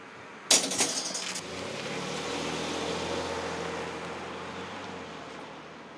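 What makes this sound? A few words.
dog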